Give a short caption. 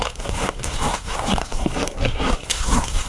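Close-up chewing of a mouthful of freezer frost: dense, rapid crunching.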